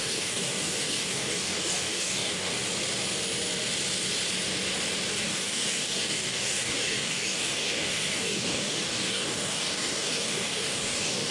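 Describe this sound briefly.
Turbine engines of a jet-modified pulling tractor running with a loud, steady jet roar.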